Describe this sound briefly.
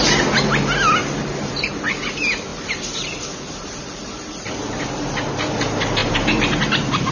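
Streak-eared bulbuls calling.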